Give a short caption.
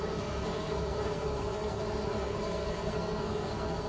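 Xiaomi Mi Drone 4K quadcopter's propellers humming steadily in flight.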